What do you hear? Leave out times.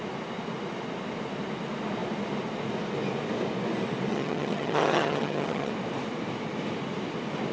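Class 43 HST diesel power cars pulling a train out of the platform. The engine drone.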